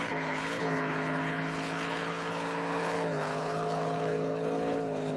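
Supercharged 6.2-litre Hemi V8 of a Hellcat-swapped Mazda Miata held at high, steady revs during a burnout, with tyre noise under the engine note. The revs dip slightly past halfway and fall away at the very end.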